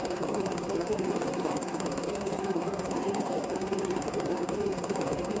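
Film projector running, a steady rapid mechanical clatter of its film transport.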